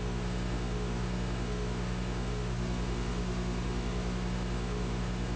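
Steady electrical hum with hiss from a microphone and sound system: a low mains buzz with its overtones, unchanging throughout.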